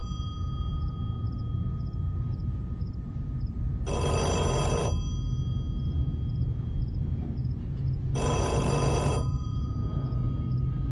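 Black rotary-dial desk telephone ringing: three rings, each about a second long, about four and a half seconds apart.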